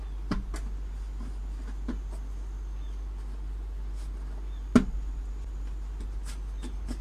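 Hands shaping bread dough on a metal tray: a few soft taps and clicks, the sharpest about four and a half seconds in, over a faint steady low hum.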